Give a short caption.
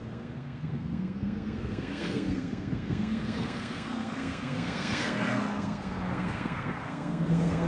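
Nissan S-body drift car's engine revving as it slides around the circuit, the pitch rising and falling with the throttle.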